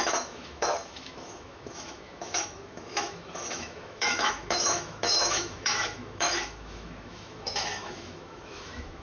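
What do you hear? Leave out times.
Metal spatula scraping and tapping roasted semolina out of a kadai onto a steel plate.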